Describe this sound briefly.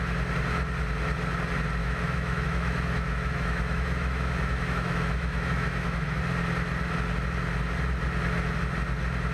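Light twin-engine aircraft's wing-mounted piston engine and propeller in flight, a steady, unchanging drone with a low hum and a higher band of noise above it.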